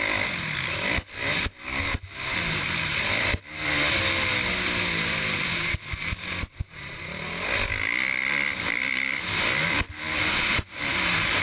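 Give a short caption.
Motocross bike engine revving hard and easing off again and again, its pitch rising and falling through the corners and straights, heard close up from the bike's own onboard camera. The sound cuts out for an instant many times.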